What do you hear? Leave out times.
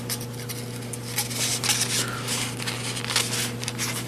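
Cardstock paper rustling and crinkling as a strip of it is rolled tightly around a piece of fast-burning fuse by hand, in a run of short, uneven rustles and scrapes. A steady low hum runs underneath.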